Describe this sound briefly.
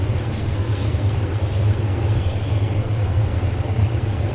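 A steady low hum runs throughout, with soft scraping of boiled potato being grated on a stainless-steel box grater.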